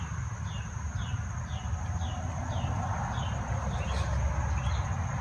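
Outdoor insects making a steady high-pitched drone, with a short falling chirp repeated about twice a second that stops near the end, over a low rumble.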